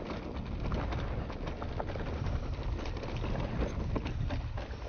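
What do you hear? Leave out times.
Mountain bike rattling over rough, rocky trail, with heavy wind rumble on the microphone and many small clicks and knocks from the bike.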